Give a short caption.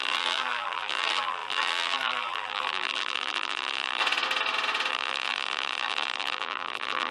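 Small two-stroke trail-motorcycle engine running, just started by spinning it with an electric drill.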